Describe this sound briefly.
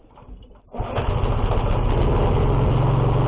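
A few light knocks and clicks.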